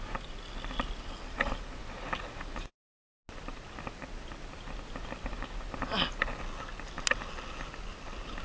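Water lapping and sloshing against a plastic fishing kayak's hull, with scattered small knocks and clicks of gear on the boat. The sound cuts out completely for about half a second a third of the way in.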